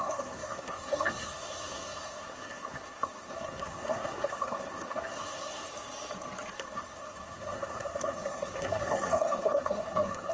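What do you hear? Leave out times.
Underwater ambience picked up by a submerged camera: a steady drone throughout.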